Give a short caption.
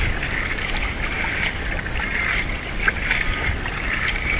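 A racing kayak paddled steadily on flat river water, the double-bladed paddle dipping and splashing water alongside the hull in a continuous wash with small drips and ticks.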